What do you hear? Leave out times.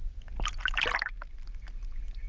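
Water heard through an action camera's housing underwater.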